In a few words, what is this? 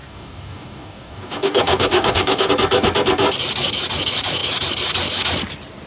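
wood rubbing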